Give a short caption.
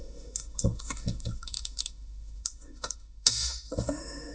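Irregular plastic clicks and short scraping sounds as a plastic pry tool works a clipped-on plastic cover off a Bluetooth headphone ear cup.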